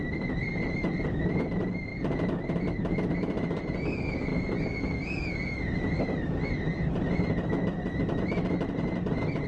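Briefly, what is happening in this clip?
Electric multiple-unit train running, heard from inside the cab: a steady rumble of wheels on rail with a high, wavering squeal from the wheels on the curve.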